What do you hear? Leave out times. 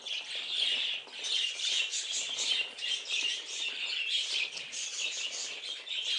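A flock of budgerigars chattering and chirping continuously, many birds calling over one another at once.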